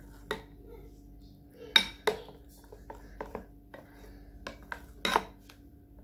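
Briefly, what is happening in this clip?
Metal spoon stirring thin, dosa-consistency pancake batter in a glass bowl, with irregular scraping and clinking against the glass.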